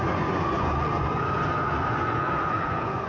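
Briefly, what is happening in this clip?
Steel roller coaster train running along its track.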